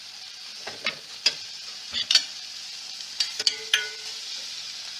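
Tomato and onion curry base frying in a stainless steel pot with a steady sizzle. Several sharp metallic clinks against the pot come through it, one ringing on briefly about four seconds in.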